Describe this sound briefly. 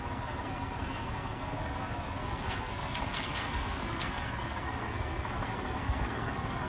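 Fire engines' engines running steadily, a continuous low rumble.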